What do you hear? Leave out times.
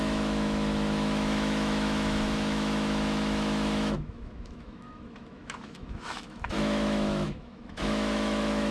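The electric pump of a Kawasaki 2-in-1 battery knapsack sprayer hums steadily while water hisses out of the lance nozzle.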